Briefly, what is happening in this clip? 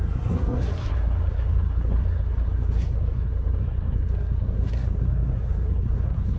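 Tractor engine running steadily, with scattered clanks and scrapes from the bale forks and loader over it.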